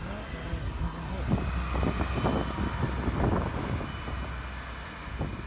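Road traffic: a car drives past over a steady low engine rumble, with voices talking over it in the middle.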